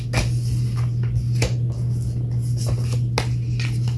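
Cards being handled on a wooden table: several short slides and sharp taps as they are moved and gathered up, over a steady low hum.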